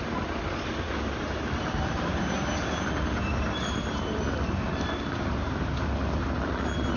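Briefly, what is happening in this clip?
Steady street noise of a large crowd marching without chanting or talking: a low traffic-like rumble under the shuffle of many feet, with a few short high chirps.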